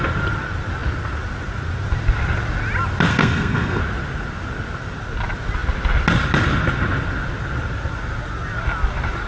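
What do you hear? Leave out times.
Aerial firework shells bursting overhead.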